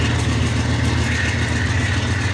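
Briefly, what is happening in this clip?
Diesel-electric freight locomotive's engine running with a steady low hum.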